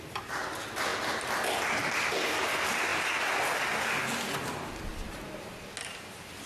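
Congregation applauding after a string piece ends, the clapping swelling and then fading out over about four seconds, with a single sharp click a little later.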